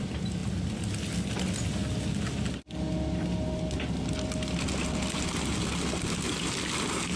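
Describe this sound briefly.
Volvo 140 excavator's diesel engine running steadily under the crackle and snap of branches and brush breaking as the machine tears down trees.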